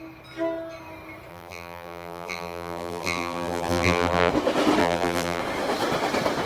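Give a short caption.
Metra commuter train horn sounding four blasts as the train approaches.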